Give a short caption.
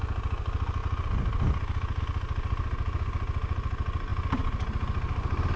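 Motorcycle engine running on the move.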